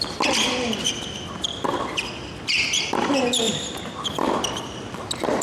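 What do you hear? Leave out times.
Hard-court tennis rally.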